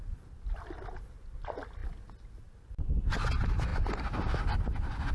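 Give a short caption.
Two short breathy puffs.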